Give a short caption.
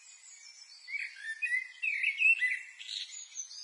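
Birds chirping.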